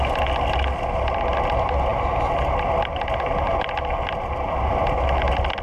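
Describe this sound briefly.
Bicycle riding along an asphalt path: steady tyre and rolling noise with frequent small clicks and rattles from the bike, and heavy wind rumble on the microphone.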